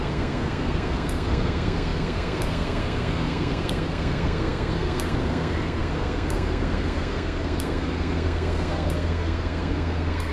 essen, rathaus galerie, click wall
A clicking wall at the ground floor entrance of the gallery, that is underneath the bridge construction.
Projekt - Klangpromenade Essen - topographic field recordings and social ambiences